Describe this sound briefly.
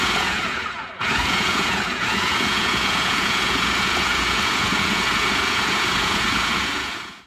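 Cuisinart Elemental 11 food processor running, its stainless steel blade chopping cranberries, oranges and apples into relish as sugar is added.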